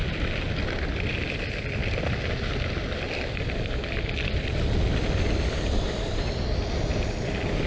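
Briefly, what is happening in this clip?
Wind buffeting the microphone over the hiss and scrape of ski edges carving across icy snow on a fast downhill run. The scraping swells and fades with each turn.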